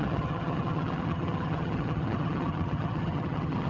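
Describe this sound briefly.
Motorcycle engine running steadily.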